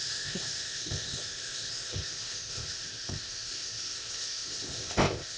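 Steady hiss of food cooking on the stove, with a few light clinks of a spoon on cookware and one sharp clack about five seconds in.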